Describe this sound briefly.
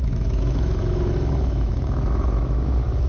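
Motorcycle engine idling with a steady low rumble.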